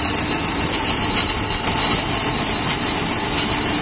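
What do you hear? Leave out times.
ICM combine harvester's diesel engine and threshing machinery running steadily while it cuts wheat, slowly growing louder as it drives close past.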